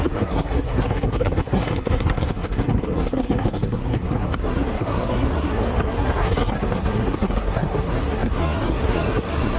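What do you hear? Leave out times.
Wind rushing over a camera mounted on the roof of a moving tractor-trailer's cab, over the steady engine and tyre noise of the truck at road speed.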